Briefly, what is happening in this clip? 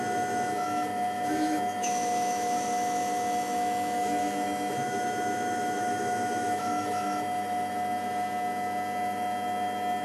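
CNC-converted Optimum 180x300 mini lathe running a threading cycle: a steady electric motor whine, with short higher stepper-motor tones coming and going as the carriage feeds.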